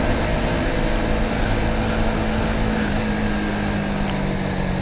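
Honda CBR150R's single-cylinder engine running steadily at cruising speed, with wind and road noise over the helmet microphone.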